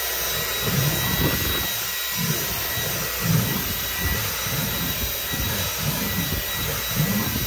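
Dyson V10 Animal cordless vacuum running steadily with a high whine. Its combination tool, brush retracted, is dragged back and forth over car floor carpet, giving uneven low rumbles under the suction noise.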